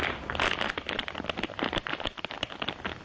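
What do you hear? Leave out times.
Plastic packaging crinkled close to the microphone.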